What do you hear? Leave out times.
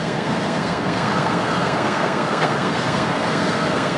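Steady noise inside a car driving through heavy rain: tyres hissing on the wet road, with rain and wind on the car.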